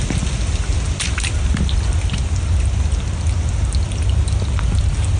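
Steady low wind rumble on the microphone, with faint scattered clicks and taps and two sharper taps a little over half a second in.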